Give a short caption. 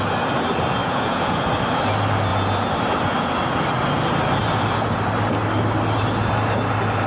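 Ram 2500 heavy-duty pickup truck driving on city streets: a steady low engine hum with tyre and road noise.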